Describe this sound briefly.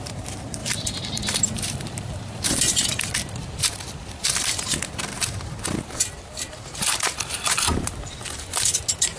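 Small birds pecking and rummaging through seed in feeder trays on a metal table.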